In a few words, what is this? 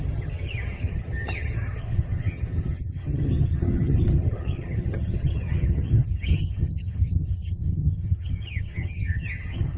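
birds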